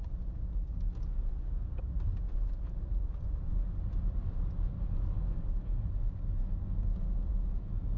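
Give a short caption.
BMW 330xd's 3.0-litre straight-six diesel engine pulling the car along, heard from inside the cabin with tyre and road noise.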